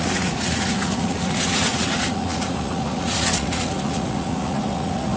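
Aluminum foil sheet crinkling in several short bursts as it is handled, the loudest near three and a half seconds in, over a steady machine hum.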